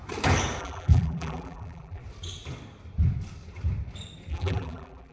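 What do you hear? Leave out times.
A squash rally: rackets striking the ball and the ball smacking the walls and glass in quick irregular succession, echoing in the enclosed court, with short high squeaks from shoes on the wooden floor.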